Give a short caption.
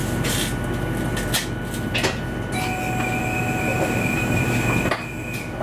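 Inside a train driver's cab: steady electrical hum and a thin high whine, with scattered clicks and knocks.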